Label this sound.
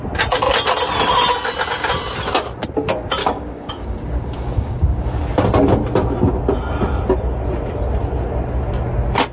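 power tool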